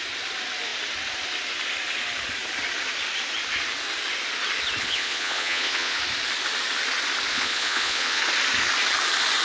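Steady outdoor hiss that grows gradually louder, with a few faint high chirps near the middle.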